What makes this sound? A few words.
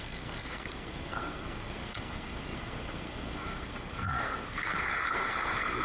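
fishing reel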